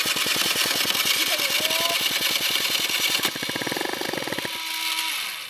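Small scooter engine, its carburetor removed, cranking on the electric starter while butane from a cigarette lighter is fed straight into the intake manifold: a fast, even chugging rhythm that changes about three and a half seconds in and dies away near the end. It does not keep running on the lighter gas.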